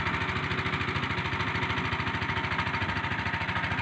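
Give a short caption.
Inboard engine of a small plastic-drum boat running steadily under way, with an even, rapid pulsing beat.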